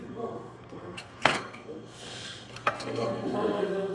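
Several sharp clicks and light clinks of a small circuit board fitted with LEDs being handled and set down on a table, the loudest about one and a half seconds in. A voice talks in the background.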